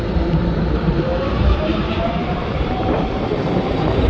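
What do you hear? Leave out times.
Volvo EC350DL crawler excavator running and digging sand.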